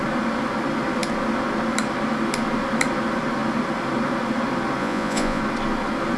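Computer mouse clicking: five single clicks spread unevenly over several seconds, over a faint steady room hiss.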